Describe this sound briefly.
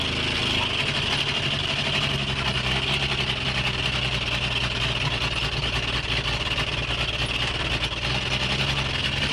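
A vehicle engine running steadily while the truck creeps along, heard from inside an old truck cab.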